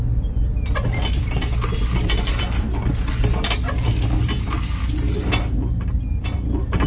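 Rapid light clicking and scraping with small clinks of hard parts, over a steady low hum. It thins to scattered clicks about six seconds in.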